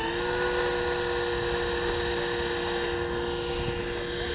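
Blade 330X electric RC helicopter's motor and rotors spinning up: a whine that rises in pitch for about the first half second, then holds a steady pitch at constant head speed.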